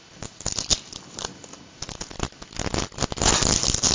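The foil wrapper of a 2022 Topps Formula 1 trading card pack being torn open: a crinkly ripping in the second half, loudest in two spells near the end. It comes after a few light rustles and clicks of cards being handled.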